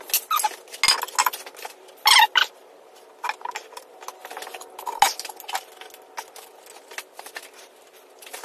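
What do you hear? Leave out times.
Clanks and clinks of steel as the heavy compartment covers and their bolts are handled on a John Deere 450 dozer.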